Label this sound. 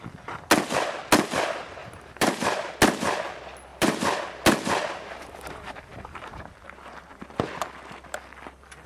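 rifle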